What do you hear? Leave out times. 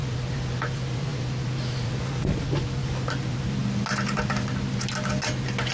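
Metal hand tools and hardware clicking and clinking as the kickstand is unbolted from a Yamaha TT-R110 dirt bike.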